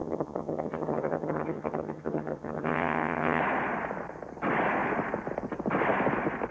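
Western-movie gunfire: a rapid clatter of shots for about three seconds, then three longer, louder noisy blasts, one starting abruptly a little past halfway.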